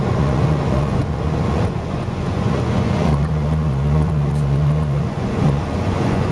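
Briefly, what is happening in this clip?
Steady road and engine noise of a car moving at highway speed, heard from inside the cabin, with a low engine drone that fades in and out several times.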